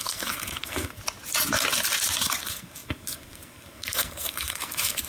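A sheet of origami paper being folded and creased by hand: irregular crinkling and rustling with sharp little crackles, pausing for about a second around three seconds in.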